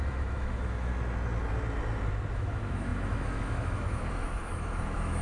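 A Can-Am Spyder F3-T's Rotax 1330 inline-three engine and belt drive run steadily while riding, with road noise. There is no grumble from the drive, which has a freshly replaced drive pulley.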